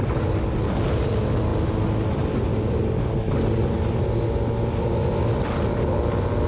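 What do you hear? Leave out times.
Vehicle engine running steadily on the road, heard from on board with wind noise over the microphone. The engine pitch drifts slowly up and down, and a few brief rushes of noise pass through.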